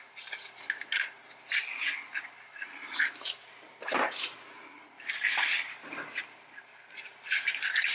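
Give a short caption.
Plastic clicks, snaps and scraping as a Toyota RAV4 door's window-switch panel is pried out of its clips with a plastic trim tool and the switch units are handled.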